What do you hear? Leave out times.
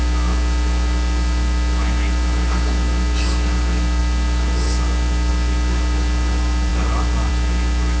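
Steady electrical mains hum at a low level, a deep buzz with a ladder of overtones, with a few faint scattered ticks.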